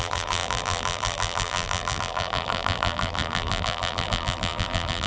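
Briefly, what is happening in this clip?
VST Shakti 130 DI power tiller's single-cylinder diesel engine running steadily with a rapid, even thumping as it pulls a cultivator through the soil.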